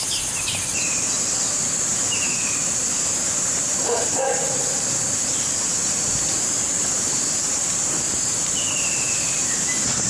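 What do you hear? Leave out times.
A steady, high-pitched insect chorus. Several short, falling bird chirps come and go over it, a few sharp clicks sound.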